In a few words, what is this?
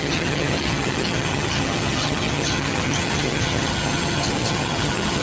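freight train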